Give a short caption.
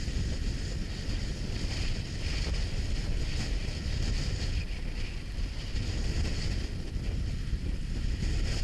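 Wind buffeting an action camera's microphone on a mountain-bike descent, a steady low rumble, with the hiss and irregular rattle of the tyres and bike running over a stony track.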